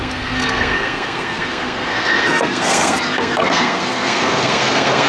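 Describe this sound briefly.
Twin-engine jet airliner passing overhead.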